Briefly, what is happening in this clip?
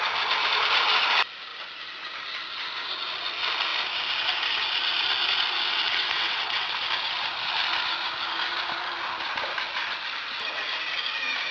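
Battery-powered Plarail toy trains running on plastic track: a steady whir of the small motor and gearbox with a rattle of wheels on the plastic rails.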